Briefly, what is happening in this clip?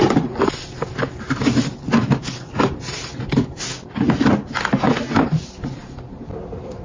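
A string of knocks, clicks and rustles from household things being handled, such as plastic storage boxes pushed onto a fridge shelf and food tipped into a blender jug.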